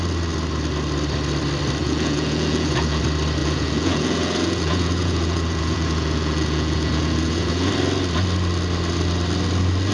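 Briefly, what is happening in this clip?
Motorcycle engine heard from on the bike while riding a winding road: it runs steadily.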